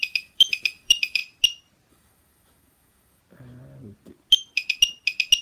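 Built-in metronome of a Lekato TM-25 clip-on metro-tuner beeping at 120 beats per minute: a stronger beep on each beat with quicker, weaker beeps between, a subdivided setting taken for shuffle. It stops about one and a half seconds in. After a pause with a brief low murmur, it starts again in the same kind of pattern about four and a half seconds in.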